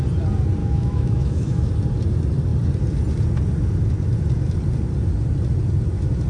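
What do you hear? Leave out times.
Jet airliner's engines and rolling wheels heard from the cabin over the wing: a loud, steady rumble as the plane rolls down the runway for takeoff.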